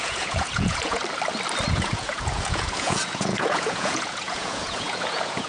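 Paddling in a small boat on a river: a few low knocks and splashes of the paddles in the first four seconds, with faint short high chirps throughout.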